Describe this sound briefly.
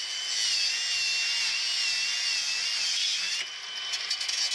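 Handheld power tool cutting, its motor whine wavering as it bogs and recovers under load.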